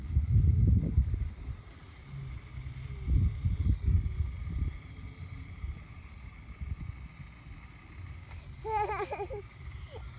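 Water spraying from a pistol-grip garden hose nozzle onto grass, a faint steady hiss, broken in the first half by low rumbling bumps on the microphone. About eight and a half seconds in, a small child makes a short wavering vocal sound.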